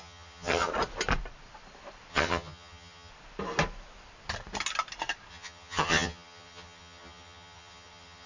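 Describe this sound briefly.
Camp cookware being unpacked and set down on a wooden table: a kettle, nesting pots and bottles give irregular clinks and knocks, some sharp, at uneven gaps.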